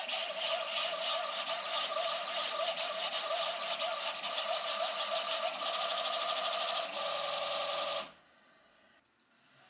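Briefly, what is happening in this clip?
Hypercube-derivative CoreXY 3D printer making very fast travel moves: its stepper motors and belts buzz and whine as the print head shuttles back and forth. The sound comes in three long runs with short pauses between them.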